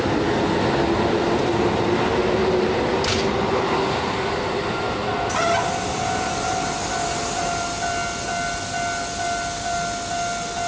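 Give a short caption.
Keikyu 1000 series electric train pulling away from a platform, its traction motors whining and rising slowly in pitch as it accelerates.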